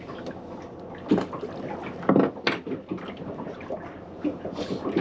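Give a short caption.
Irregular knocks, clicks and clatter of fishing tackle and gear being handled on a small wooden boat.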